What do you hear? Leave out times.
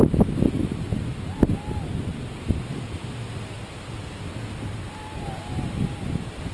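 Wind buffeting the camera microphone in loud, irregular gusts over steady surf, with a few short arching bird calls.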